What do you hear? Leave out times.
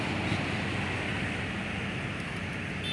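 Steady low rumbling background noise.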